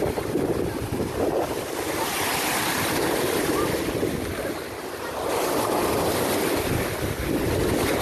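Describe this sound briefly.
Small waves of the Sea of Azov breaking and washing over the sandy shallows.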